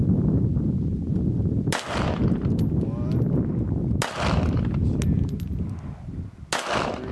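.380 ACP handgun fired three times in slow aimed fire, single sharp shots about two and a half seconds apart, over a steady low rumble.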